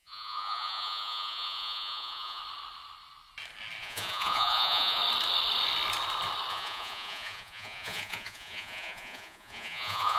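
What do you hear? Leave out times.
TOMY Zoids RZ-064 Gojulas Giga toy in pursuit mode.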